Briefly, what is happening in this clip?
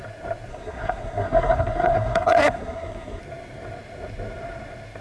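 Underwater sound picked up through a camera housing on a speargun: a steady hum over a low rumble, broken by several sharp clicks and knocks.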